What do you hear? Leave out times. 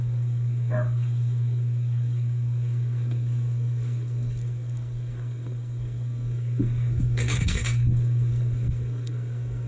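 Litex Vortex hugger ceiling fan running steadily, its motor giving a steady low hum.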